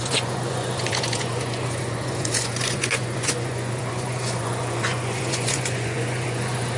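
A delivery vehicle's engine idling as a steady low hum, with scattered light clicks and knocks, the sharpest about two and a half seconds in.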